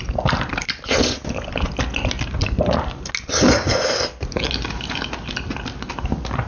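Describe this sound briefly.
Close-miked slurping and chewing of a mouthful of creamy spicy noodles: quick wet smacks and clicks of lips and mouth, one after another.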